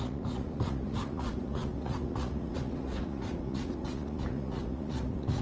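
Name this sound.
paintbrush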